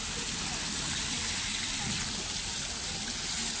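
Water of a stone fountain running and splashing steadily into its basin.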